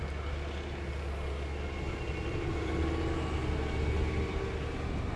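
Tracked armoured vehicles driving by on a muddy track, a Leopard 1 tank nearest: a steady low engine drone over a haze of running noise, growing a little louder around the middle.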